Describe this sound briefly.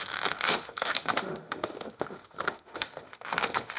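Thin clear plastic packaging tray crinkling and crackling as small plastic toy parts are pushed out of it, in quick runs of sharp clicks.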